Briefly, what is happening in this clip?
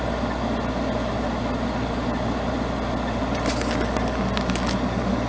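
Car engine idling steadily, heard from inside the cabin as a low, even hum.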